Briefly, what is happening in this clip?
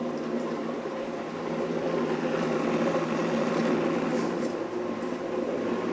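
Countertop blender running steadily as it purées a soup, a constant motor hum.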